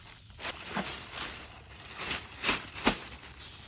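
Thin clear plastic bag crinkling and rustling as it is handled around a damp cloth bundle, in a run of sharp crackles, the loudest about three seconds in.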